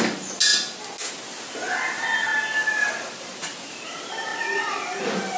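A few sharp taps of chalk on a blackboard, then a faint rooster crowing twice in the distance.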